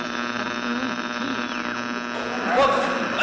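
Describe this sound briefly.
A loud, steady droning hum of many held tones over a rushing noise.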